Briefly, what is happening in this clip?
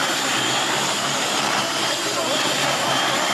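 Several radio-controlled model helicopters flying together overhead.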